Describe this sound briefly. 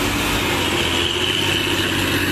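Hino cargo truck's diesel engine running and revving as it pulls up a ferry loading ramp.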